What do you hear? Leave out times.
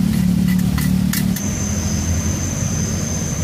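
A mason's trowel tapping and scraping on mortar and concrete blocks while a block is laid.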